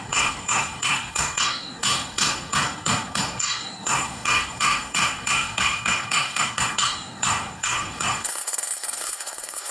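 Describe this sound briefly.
Blacksmith's hand hammer forging a red-hot steel bar on an anvil.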